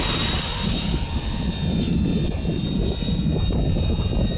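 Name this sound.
RC plane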